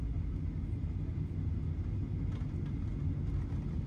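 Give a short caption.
Cabin noise of a jet airliner taxiing after landing.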